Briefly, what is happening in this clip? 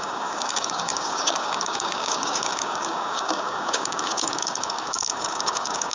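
Hawfinch cracking seeds in its heavy bill at a feeder: irregular sharp clicks and crackles, often several in quick succession.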